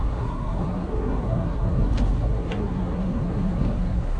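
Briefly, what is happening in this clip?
Car engine and tyre rumble heard from inside the cabin at speed.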